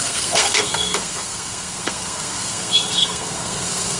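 Chopped onions sizzling in oil in an iron frying pan on a gas burner as a spatula stirs them, over a steady low hum. The spatula scrapes and knocks against the pan a few times about half a second in, with one sharp knock about two seconds in.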